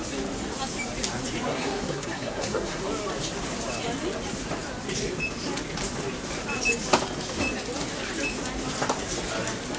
Berlin, Friedrichstr., bookstore - christmas bookstore 2010
Berlin, Germany